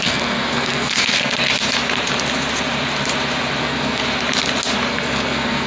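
Paper packaging crinkling and rustling as a toy's folded collector's sheet is handled and unfolded, in irregular clusters of crackles, the densest about a second in and another near five seconds, over a faint steady hum.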